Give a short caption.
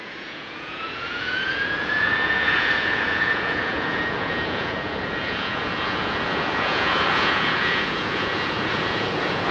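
Boeing 737-800's CFM56-7B turbofan engines spooling up to takeoff thrust.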